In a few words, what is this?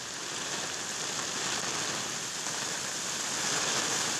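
rain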